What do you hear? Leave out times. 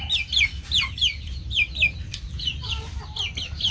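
Chicks peeping: a steady stream of short, high, falling peeps, with a few lower calls mixed in.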